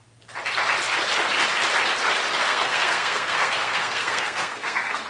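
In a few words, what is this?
audience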